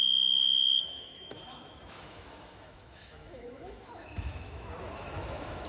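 Gym buzzer sounding once, a loud, steady high tone lasting about a second that rings on briefly in the hall before dying away.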